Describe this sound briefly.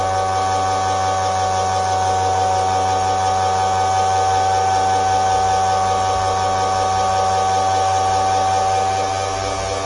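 Electric motor running steadily, spinning a magnet-fitted wooden disc beside a copper piece to heat it by magnetic induction.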